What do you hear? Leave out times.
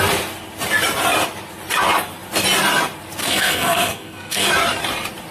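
Steel ladle stirring a thick yoghurt-and-coconut gravy in a metal pan.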